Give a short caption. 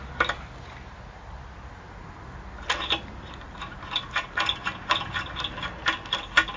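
Hand rivet nut tool (E-360NH) clicking as rivet nuts are threaded on and set into the box.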